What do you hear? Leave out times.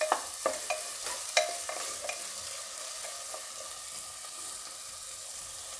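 Diced potatoes and onions sizzling in hot oil in a pressure cooker, stirred with a wooden spatula that scrapes and knocks against the pot.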